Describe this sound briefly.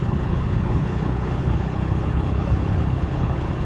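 Riding on a motorbike: steady wind rush on the microphone over the bike's engine and road noise.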